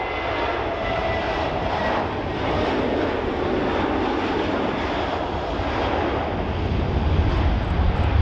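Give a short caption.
Boeing 737's twin jet engines at takeoff thrust during the takeoff roll and lift-off: a steady loud roar.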